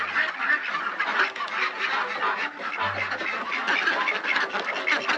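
A flock of ducks quacking over one another in a dense, busy chatter as they pour out of their coop.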